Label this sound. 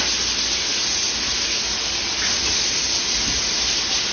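water tap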